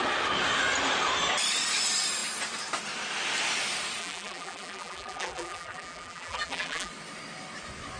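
Pit-garage working noise around a Formula E car as the crew strap the driver in: a steady hiss that drops suddenly to a quieter level about one and a half seconds in, with a few sharp clicks and knocks later on.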